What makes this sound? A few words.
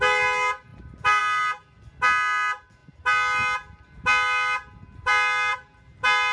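vehicle horn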